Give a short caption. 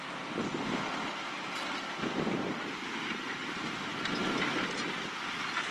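Fendt 720 tractor's diesel engine running steadily under load, pulling a Kverneland five-furrow reversible plough through the soil, with scattered knocks throughout.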